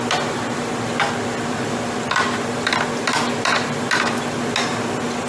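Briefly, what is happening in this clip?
Light, irregular clicks and taps of a clear plastic food container on a wooden cutting board as fish pieces are turned and pressed in a marinade, with two brief clusters of quicker taps. A steady low hum runs underneath.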